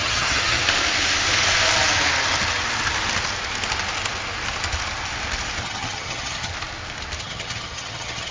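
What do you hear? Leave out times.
Model freight train headed by two SD60M diesel models running along the layout's metal track.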